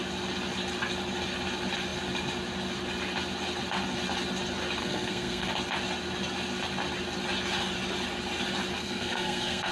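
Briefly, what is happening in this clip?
Pork slices sizzling on a hot non-stick grill pan.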